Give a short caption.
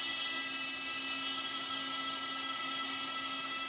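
DeWalt DWP611 compact router spinning at high speed on a Shapeoko 3 CNC, its bit cutting MDF, together with a Bucket Head shop vacuum pulling the dust through the dust shoe and hose.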